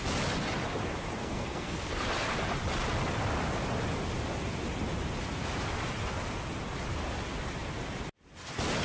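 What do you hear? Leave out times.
Heavy rain falling steadily while thunder rumbles low and deep, swelling a few times.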